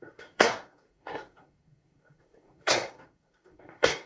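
Office chair armrest swivelling on its pivot and clicking into its rotation detents: two sharp clicks about two seconds apart, with a fainter one between.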